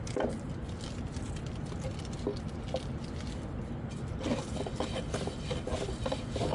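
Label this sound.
knocking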